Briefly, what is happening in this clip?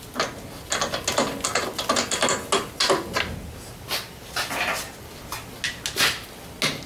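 Wheel bolts being run into the front hub to mount the wheel.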